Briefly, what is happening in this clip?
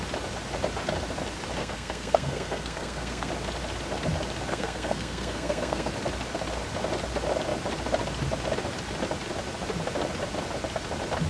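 Light rain falling on a Škoda car, heard from inside the cabin: a faint, even patter of many small drops on the roof and glass, with a few louder single drops.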